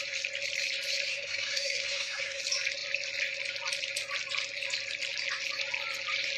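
Egg korma gravy simmering in a frying pan over a low gas flame: a steady hiss with many small bubbling pops.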